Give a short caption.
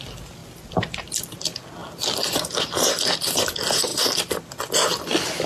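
Close-miked eating: a woman biting into and chewing shrimp in chili sauce.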